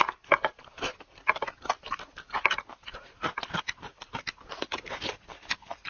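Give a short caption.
Close-miked eating sounds of a person eating braised marrow bones: a steady run of wet chewing, lip smacks and clicks.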